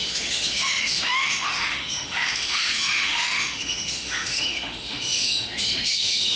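A crowd of caged lovebirds and parakeets chirping and chattering over one another in a constant din of short, high calls.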